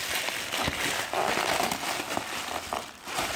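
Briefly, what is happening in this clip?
Plastic packaging wrap crinkling and rustling as hands dig through it in a cardboard box.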